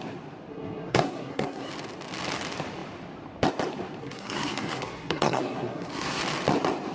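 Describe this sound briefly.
Fireworks going off.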